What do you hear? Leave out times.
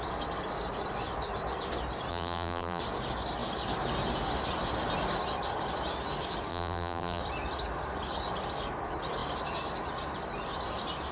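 A flock of European goldfinches twittering and chattering as they feed and squabble, a dense, high, tinkling chorus.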